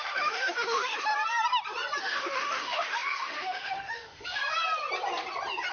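A room full of people laughing loudly together, with overlapping excited voices and a short lull about four seconds in.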